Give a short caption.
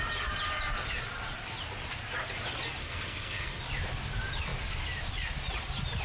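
Poultry clucking and calling quietly in the background.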